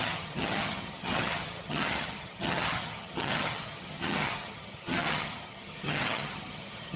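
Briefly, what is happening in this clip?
Reading 2102 steam locomotive exhausting in rhythmic chuffs, each a sharp hissing beat.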